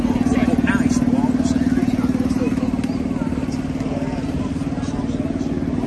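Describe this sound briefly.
A scooter engine idling steadily, with the chatter of a crowd of people talking around it.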